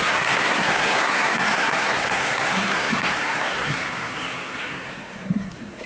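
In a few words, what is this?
applause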